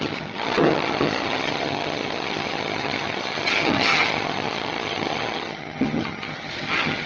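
Vertical form-fill-seal packing machine with its weigher running: a steady mechanical whirr with several knocks and clatters at uneven intervals, the loudest about half a second in, and a brief hissing rattle about halfway.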